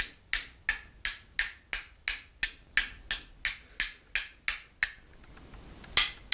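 Hand-forged steel fire striker struck repeatedly against a flint: a sharp metallic click about three times a second. The strikes stop for about a second near the end, then start again.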